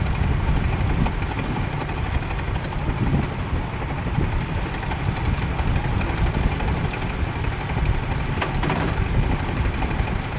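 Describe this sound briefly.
Sodi RT8 rental go-kart engines idling steadily while the karts wait in a queue, a low, even chugging.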